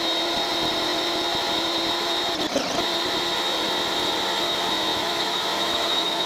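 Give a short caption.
Toolcy electric pressure washer running continuously with a 3.0 orifice nozzle, its motor and pump giving a steady hum and high whine over the hiss of the water spray. It runs at an even level without pulsing.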